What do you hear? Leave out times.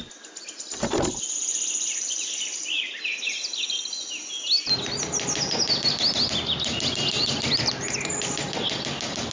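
Small birds chirping and tweeting over a steady background hiss.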